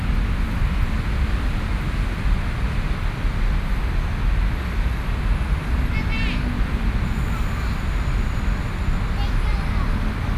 林森公園, Taipei City - Night in the park
Night in the park, Traffic Sound
Please turn up the volume
Binaural recordings, Zoom H4n+ Soundman OKM II